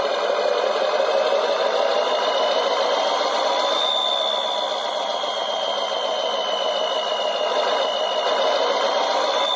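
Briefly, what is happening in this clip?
RC engine sound module playing a simulated engine through a small speaker, following the transmitter's throttle.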